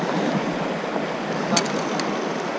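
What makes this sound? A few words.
stream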